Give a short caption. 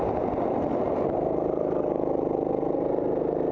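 Go-kart engine heard from on board, running hard with its pitch climbing slowly as the kart gains speed.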